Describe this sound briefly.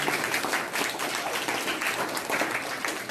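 Applause from a large crowd of schoolchildren: many quick claps running together, keeping up throughout.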